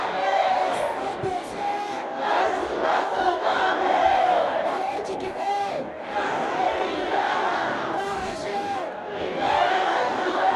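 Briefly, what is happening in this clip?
A large crowd shouting and cheering together in celebration, many voices at once, swelling and dipping in waves, with short sharp sounds scattered through it.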